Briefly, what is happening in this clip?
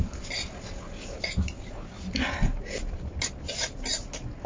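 Metal fork and spoon clinking and scraping on a ceramic plate of noodles, in many short irregular clicks, with a few longer hissy stretches of noodles being slurped between them.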